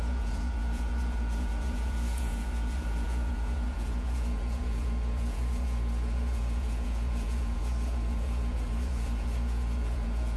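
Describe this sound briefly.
A steady low electrical-sounding hum with a few faint steady tones above it, unchanging throughout.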